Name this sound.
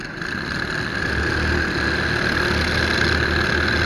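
kart engine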